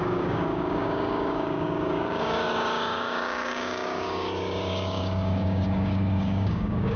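Cars accelerating side by side on a freeway, heard from inside one of them: engine and road noise, with the engine note climbing in pitch about two and a half seconds in, then holding steady.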